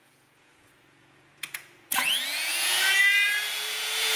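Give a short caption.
Mini CNC cam-and-dowel boring machine set to slot-milling mode. Two short keypad beeps and a couple of clicks come first.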